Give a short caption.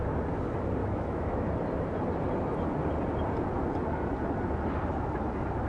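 Steady outdoor rumble with no distinct events, the general noise of an open construction area.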